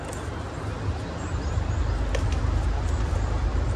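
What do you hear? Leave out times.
Outdoor background: a steady low rumble, with faint, short, high bird chirps and a couple of light clicks.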